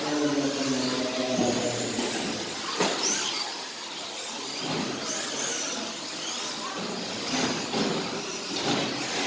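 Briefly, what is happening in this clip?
Several electric radio-controlled short course cars racing on an indoor track, their motors whining high and rising and falling as they accelerate and brake, with occasional sharp knocks.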